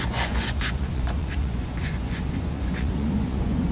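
Fingers rubbing and tapping on a Canon EOS Rebel SL2 (200D) camera body, picked up by the camera's own built-in microphones as handling noise. There are several short scratches in the first second and a half, then fewer, over a steady low hum.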